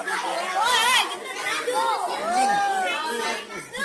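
A group of voices talking and calling out over one another, one of them a man speaking loudly with a strongly rising and falling pitch.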